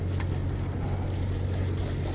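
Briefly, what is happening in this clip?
Boat engine running at a steady idle, a constant low hum under a wash of water and wind noise.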